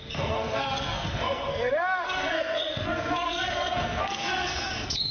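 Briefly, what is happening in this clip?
Basketball game sounds in an echoing gym: the ball dribbling on the hardwood, sneakers squeaking in short chirps, and players calling out.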